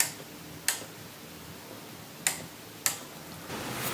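Four faint, sharp clicks at uneven intervals as input bits are switched on a relay computer's ALU: the relays and input switches click over as each bit changes.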